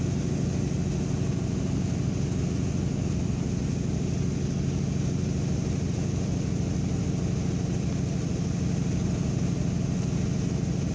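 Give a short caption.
Antonov An-2's nine-cylinder Shvetsov ASh-62 radial engine and propeller droning steadily in flight, heard from inside the cabin with a constant airflow hiss.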